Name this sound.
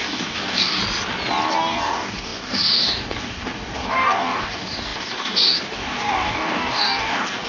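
buffalo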